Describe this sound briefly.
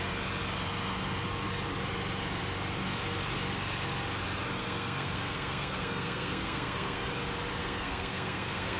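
Sonalika DI-750 III tractor's diesel engine running steadily under heavy load, pulling a trailer full of sand through soft sand.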